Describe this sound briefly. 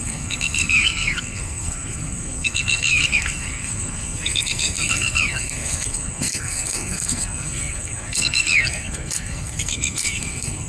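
An animal calling over and over.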